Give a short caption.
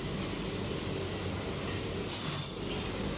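Pre-rinse spray valve spraying water over a rack of stainless cutlery, over the steady hum of a running commercial dishwasher.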